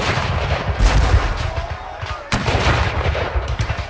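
Battle soundtrack of musket and cannon fire: heavy booming blasts at the start, about a second in and about two and a half seconds in, with scattered sharp gunshots crackling between them.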